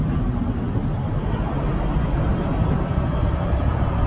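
Steady low rumble of wind on the microphone and road noise from a bike moving along a street.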